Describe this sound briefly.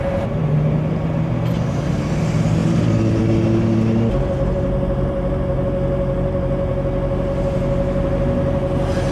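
Motorway traffic and heavy diesel truck engines running, with a steady hum throughout and a few short engine revs. The sound changes abruptly several times.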